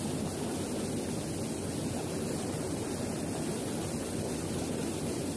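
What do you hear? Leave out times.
Steady rush of water pouring out through a small sluice gate and churning into foam around a boat.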